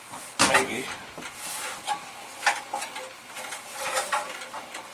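Knocks and clatter of a metal computer chassis and plastic parts being lifted and handled, the loudest knock just under a second in, with a few lighter knocks after.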